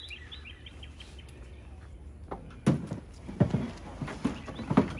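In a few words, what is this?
tools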